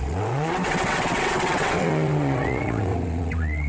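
Four-cylinder car engine with a red valve cover, revved with the hood open: the pitch climbs steeply from idle, holds high for about a second, then falls slowly back toward idle.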